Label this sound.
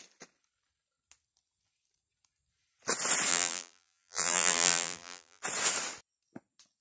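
dry leaves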